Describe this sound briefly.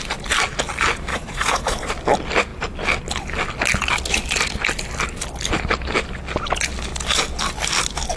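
Close-miked eating of crispy spicy chicken McNuggets: crunchy bites into the fried coating and wet chewing sounds, coming in irregular clusters.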